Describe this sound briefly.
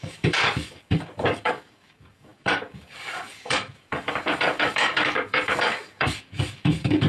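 A long, thin wooden rolling pin (oklava) rolling lahmacun dough out thin on a kitchen counter. The wood clatters and knocks quickly against the countertop in several runs broken by short pauses.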